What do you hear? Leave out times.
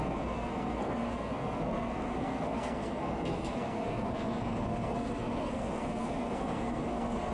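Cabin noise of an N700A Tokaido Shinkansen train running at speed: a steady rumble of the wheels and running gear with a low, even hum.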